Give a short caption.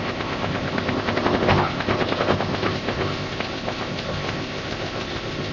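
A 1911 marine-type triple-expansion steam engine being started by its donkey engine, a small auxiliary steam engine.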